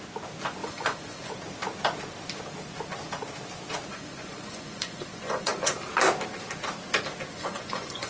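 Scattered small metallic clicks and ticks of a screwdriver working screws out of an oscilloscope's rear casting, with a short louder clatter a little past the middle.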